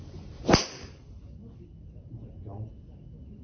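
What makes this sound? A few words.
golf driver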